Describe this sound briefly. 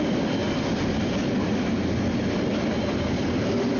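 Two KiwiRail DL class diesel-electric locomotives hauling a freight train.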